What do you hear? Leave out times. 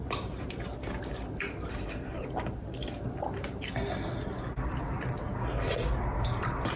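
Chewing and biting on duck meat and noodles close to the microphone, with scattered clicks of a metal spoon and fork.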